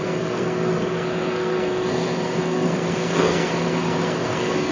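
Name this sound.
cordless drill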